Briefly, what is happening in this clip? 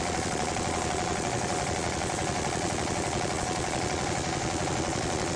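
Band sawmill machinery running steadily with a continuous droning hum and hiss.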